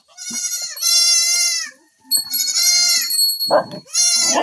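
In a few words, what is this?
goat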